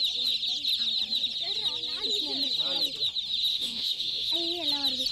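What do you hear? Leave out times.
Many baby chicks crowded in crates, peeping all at once in a dense, high-pitched chorus without a break.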